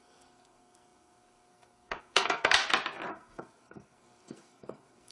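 Rubber multi-arm tire chain adjuster set down on a table: a knock about two seconds in, then a short clatter of rubber arms and metal hooks landing, followed by a few lighter knocks as the arms are spread out.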